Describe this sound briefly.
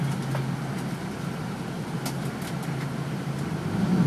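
Fire engine's diesel engine drone heard from inside the cab while driving.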